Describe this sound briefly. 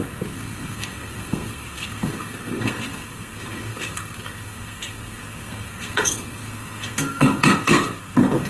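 Tack hammer tapping tacks through heavy jute burlap into a wooden sofa seat frame.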